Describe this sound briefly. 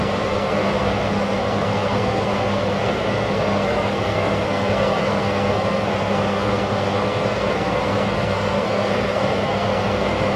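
Steady background noise: an even hiss with a low hum under it, unchanging throughout.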